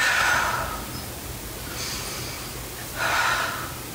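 A woman breathing audibly during a Pilates leg exercise: a louder exhale just after the start that fades over about a second, and a softer breath near the end.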